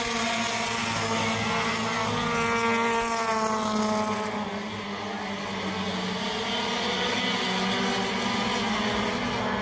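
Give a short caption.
The engines of a small field of front-wheel-drive race cars running together around a short oval at even, moderate revs, with no hard acceleration.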